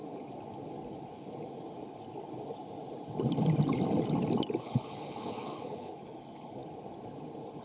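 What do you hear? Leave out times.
Scuba regulator breathing heard underwater.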